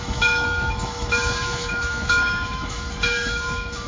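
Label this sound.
locomotive bell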